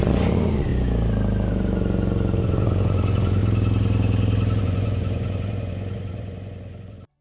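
BMW R nineT's air/oil-cooled boxer twin idling just after starting. Its fast start-up idle settles lower over the first couple of seconds, then runs steadily and stops abruptly near the end. It is being run after an oil change to check the oil level and look for leaks.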